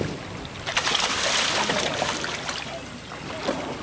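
Sea water washing along a fishing boat's hull, with wind on the microphone; the wash grows louder and hissier about a second in, then eases.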